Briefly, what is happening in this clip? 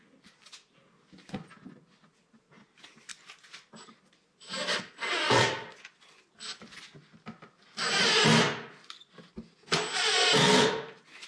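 Wooden drawer parts being handled and fitted together: scattered knocks and rubbing of pine boards.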